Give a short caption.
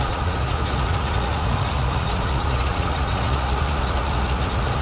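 Peterbilt truck's diesel engine running steadily with a constant low drone, heard from inside the cab while the truck moves slowly.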